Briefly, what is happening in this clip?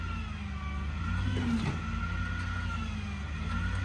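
Heavy diesel machinery running steadily with a high whine above the engine note, the pitch sagging and recovering as it takes load.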